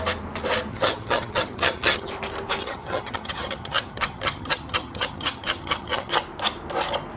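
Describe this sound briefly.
Sandpaper worked by hand over carved Monterey cypress wood, finish-sanding after power tools.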